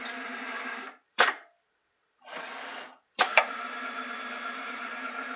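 Bench-top CNC machining center running an automatic tool change: a steady whine from the axis drives as the spindle moves, stopping briefly about one and a half seconds in, with two sharp clacks from the tool-change mechanism about one and three seconds in.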